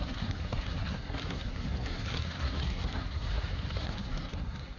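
Strong wind buffeting the phone's microphone: a loud, continuous low rumble with rough rustling noise.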